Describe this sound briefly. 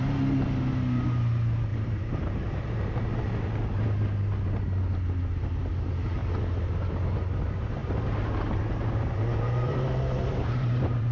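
Motorcycle engine under way, pulling through the gears: its pitch climbs several times and drops back at each shift, over a steady rush of road noise.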